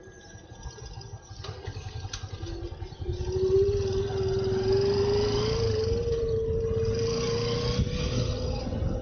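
A motor vehicle engine running and growing louder, with a low rumble and a steady hum that rises slightly in pitch from about two and a half seconds in.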